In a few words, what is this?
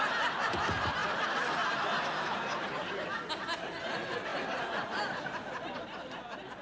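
audience laughter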